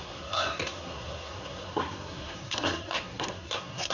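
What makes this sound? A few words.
frying food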